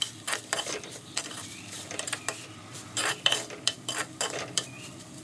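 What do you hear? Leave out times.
Steel spoon stirring cooked chopped banana flower and grated coconut in an earthenware pot, scraping and clicking irregularly against the clay.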